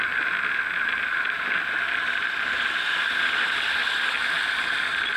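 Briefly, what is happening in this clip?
Steady rushing noise of a bicycle ride on a wet road, picked up by a bike-mounted action camera: tyre hiss on wet tarmac mixed with wind over the microphone.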